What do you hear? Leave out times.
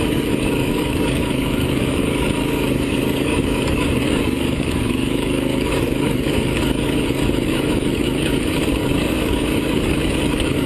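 Yamaha Super Ténéré's parallel-twin engine running steadily under way on a rough dirt trail, its pitch rising and falling slightly with the throttle.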